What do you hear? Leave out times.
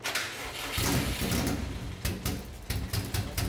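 Subaru WRX turbocharged flat-four engine being cranked on the starter, trying to fire on its first start.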